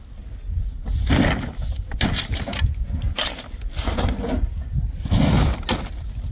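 Irregular knocks and clatters mixed with short scraping noises, over a constant low rumble.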